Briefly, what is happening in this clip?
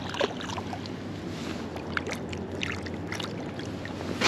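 A hand scraping and rubbing on a rough concrete slab.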